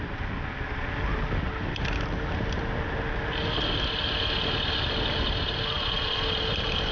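Wind buffeting the microphone on a moving electric bike, with a low rumble of road and tyre noise. About halfway through, a steady high whine comes in and holds.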